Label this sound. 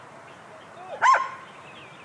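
dog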